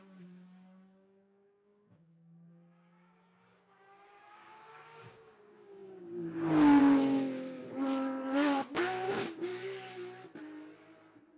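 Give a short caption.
A Hyundai i20 Rally2 car's turbocharged engine accelerating away at full throttle, its pitch climbing and stepping down at each gear change as it fades.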